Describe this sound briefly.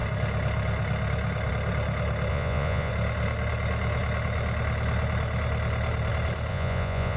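Case 1845C skid steer's four-cylinder diesel engine running at a steady speed while the loader arms raise and lower the bucket.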